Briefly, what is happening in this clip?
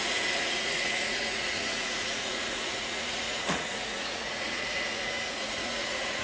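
iRobot Roomba robot vacuum running with a steady hum of its motors and brushes over a faint high steady tone.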